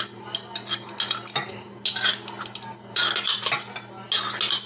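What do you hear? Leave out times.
Metal utensil clinking and scraping against the jar and pan as marinated mushrooms are scooped into the pan: irregular clusters of light clicks and clinks.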